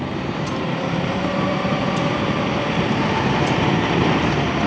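Motorcycle engine pulling away and accelerating, its note rising as the sound grows steadily louder, mixed with wind rush. A faint tick sounds about every second and a half.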